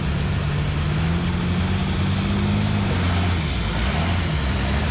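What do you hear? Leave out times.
Engine of a competition pulling vehicle running steadily.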